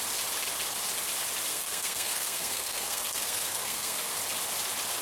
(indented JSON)
{
  "title": "Broads Rd, Lusaka, Zambia - Lusaka heavy rains....",
  "date": "2018-12-09 13:32:00",
  "description": "soundscapes of the rainy season...",
  "latitude": "-15.41",
  "longitude": "28.29",
  "altitude": "1279",
  "timezone": "Africa/Lusaka"
}